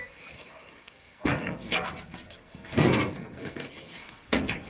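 Three loud bangs, about a second and a half apart, each dying away briefly.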